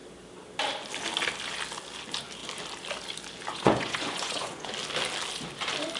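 Hands kneading and squishing a raw ground beef and ground liver meatloaf mixture in a stainless steel bowl: wet squelching and smacking that starts about half a second in and stops near the end. About halfway through there is one sharp knock, the loudest moment.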